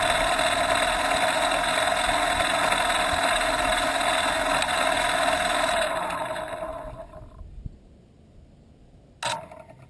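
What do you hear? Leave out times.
Brushless motors and propellers of an X525 quadcopter spinning up with a steady whine, heard through a camera mounted on its frame.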